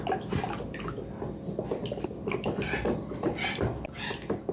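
Wooden spoon stirring a liquid soap mixture of used cooking oil and lye solution in a plastic bucket: faint, irregular wet squelches and light taps of the spoon.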